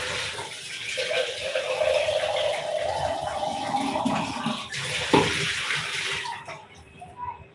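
Water running from a tap into a small steel bowl, the note of the stream rising as the bowl fills, then shut off about six and a half seconds in. A short clink against the metal partway through.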